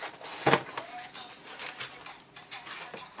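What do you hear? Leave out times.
Plastic sleeve pages of a ring binder being handled and turned: rustling and crinkling of the plastic with a few sharp clicks.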